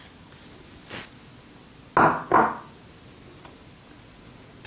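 Small glass bowl set down on a hard surface: two sharp knocks about half a second apart, each with a brief ringing.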